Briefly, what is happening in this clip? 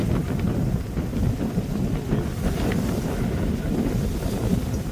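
A small motorboat's engine running steadily as the boat crosses choppy water, with wind buffeting the microphone.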